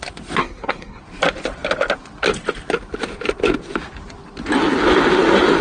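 Plastic containers and a lid clicking and knocking as they are handled and the lid is fitted onto a hand-pulled food chopper. About two-thirds in, the chopper starts a steady whirr as its handle is pulled and the blades spin through the pico de gallo.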